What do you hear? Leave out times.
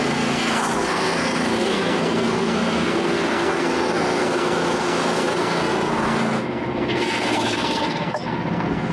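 Frontier OS27 portable band sawmill cutting a white oak log, its engine running steadily under load as the band blade works through the wood.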